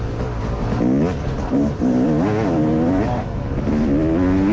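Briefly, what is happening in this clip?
Dirt bike engine revving up and easing off again and again.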